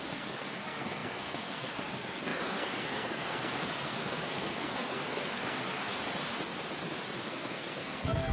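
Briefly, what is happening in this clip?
Steady rushing of a river and small waterfall.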